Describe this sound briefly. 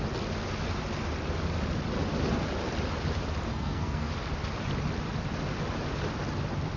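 Steady wind and water noise on open water, with a low, even engine drone underneath.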